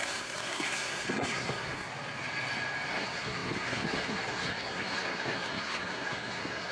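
Electric passenger train running across a stone-arch viaduct: a steady rumble with a steady high whine, while road cars pass close by.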